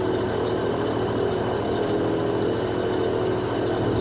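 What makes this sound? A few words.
airboat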